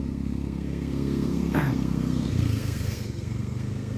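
A small motor scooter's engine running close by as it rides past, its note dropping lower about halfway through.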